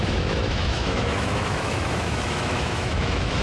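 Snowmobile engine running hard under a loud, deep rumbling rush that comes in abruptly just after the start, with a faint rising whine of the engine revving.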